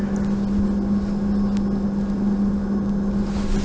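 A steady low hum with a faint hiss behind it.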